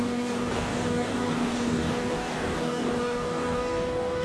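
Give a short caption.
Tractor engine and a Claas Jaguar 970 forage harvester running steadily while the harvester chops maize into the trailer alongside: a loud, even machinery drone with a constant hum.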